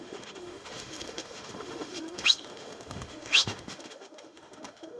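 Domestic pigeons cooing, with wings flapping as some take off from the roof. About halfway through come two short, sharp high chirps a second apart, the loudest sounds.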